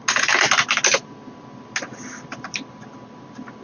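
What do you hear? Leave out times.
Typing on a computer keyboard.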